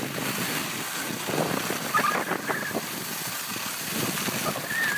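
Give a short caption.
Wind rushing over the microphone of a skier moving downhill, mixed with skis sliding and scraping on packed snow; the noise swells and eases with speed.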